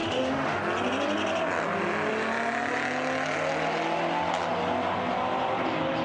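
A red Toyota GR Supra and a BMW SUV launching off the drag-strip start line and accelerating hard side by side. The engine notes climb through the gears, dropping back at each upshift.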